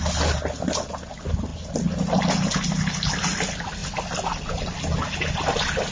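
Mitsubishi Colt T120SS pickup driving through water-filled mud ruts: the engine runs with a steady low hum while the tyres slosh and splash through the muddy water.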